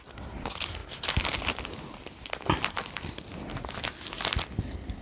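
Plastic photocard sleeves crinkling and rustling, with small irregular clicks and taps, as photocards are handled and slid into binder pockets.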